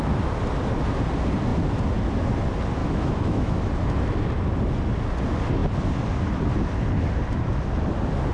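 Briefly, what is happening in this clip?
Loud, steady wind-like rumble and hiss, heaviest in the low end, with no distinct events.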